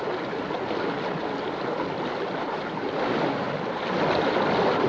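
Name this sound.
water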